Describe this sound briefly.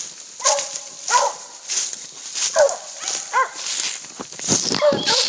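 Hound dogs barking and baying in a string of short pitched calls.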